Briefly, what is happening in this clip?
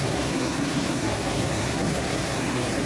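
River water rushing over a low concrete weir: a loud, steady rush of falling white water.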